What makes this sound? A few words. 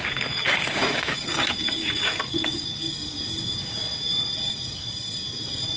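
footsteps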